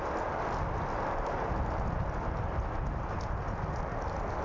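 Strong wind buffeting the microphone: a loud, steady rushing and rumbling noise with no distinct pitch.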